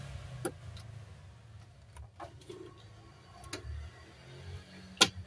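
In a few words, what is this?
wire connectors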